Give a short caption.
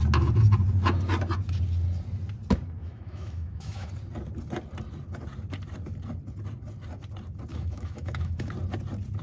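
Handling noise from a Phillips screwdriver and gloved hands working a car's fuel filter canister loose from its bracket: scattered small clicks, scrapes and taps, with a few sharper knocks.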